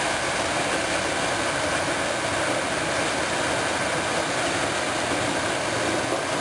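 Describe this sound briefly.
Tracked Nordberg mobile crusher running under load, crushing demolition brick and concrete rubble: a loud, steady mechanical din of engine, crushing and clattering material, with an excavator working alongside.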